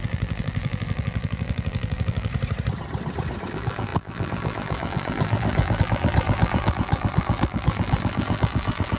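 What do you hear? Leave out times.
Small air-cooled engines of vintage two-wheel walking tractors running steadily under load while pulling ploughs through the soil.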